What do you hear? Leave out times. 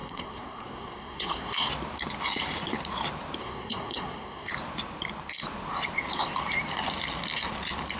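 Close-miked chewing of soft layered cream cake, with many small wet mouth clicks and smacks.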